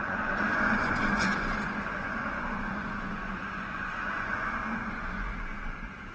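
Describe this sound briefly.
Two cars driving past one after the other, their tyre and engine noise swelling and fading.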